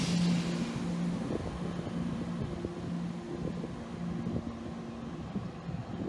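Class 170 Turbostar diesel multiple unit's underfloor diesel engines running with a steady low hum as the train pulls away, the sound fading as it draws off. A short burst of hiss comes just after the start.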